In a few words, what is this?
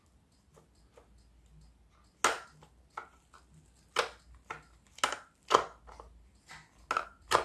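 plastic mechanism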